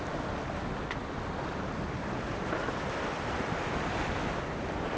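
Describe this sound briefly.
Wind rushing across the microphone over breaking surf and churning water.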